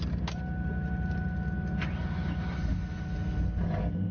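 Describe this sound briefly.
Car engine idling steadily, heard from inside the cabin.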